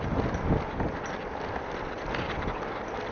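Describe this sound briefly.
Wind rushing over the microphone while riding a bicycle, with tyre and road noise and a few light clicks and rattles from the bike.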